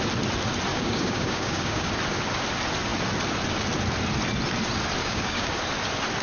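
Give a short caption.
Steady rain falling on foliage, an even hiss of drops with a few brief low swells.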